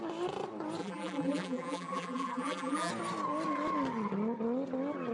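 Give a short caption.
BMW car being drifted.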